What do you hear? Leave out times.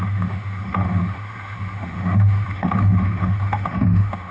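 Steady rush of water along the hull of a Lightning-class sailboat under sail, with a few brief sharp clicks scattered through.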